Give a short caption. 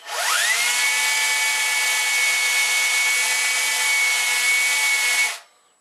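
Electric drill boring into wood.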